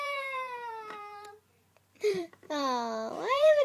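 A girl's high-pitched wordless cries: one long held cry, then a few shorter ones that slide down and then up and down in pitch.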